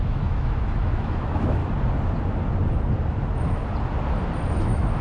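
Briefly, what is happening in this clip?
Car driving through city traffic: a steady low rumble of engine and tyres on the road, with a few louder swells of passing traffic.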